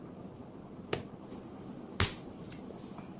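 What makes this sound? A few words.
click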